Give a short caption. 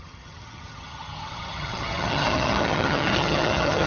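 Class 158 diesel multiple unit approaching and passing over a level crossing at speed.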